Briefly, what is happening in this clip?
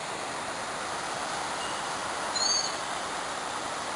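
Swollen, muddy floodwater rushing through a river channel and past a small bridge.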